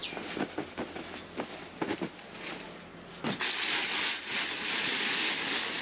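Rustling and crinkling of camp bedding being handled: a run of scattered crackles, then a louder, longer rustle about three and a half seconds in.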